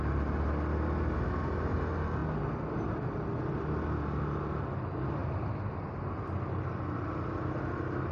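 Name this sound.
motorcycle engine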